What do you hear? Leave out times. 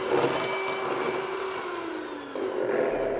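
Electric hand mixer whisking egg whites into stiff peaks in a glass bowl: a steady motor whine over the whisks churning.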